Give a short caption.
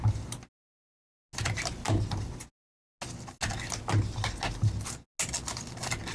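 Trading cards being handled in rigid clear plastic toploaders: a string of sharp plastic clicks and taps, the cards and holders knocked and set down on a tabletop, with a few brief moments of dead silence between.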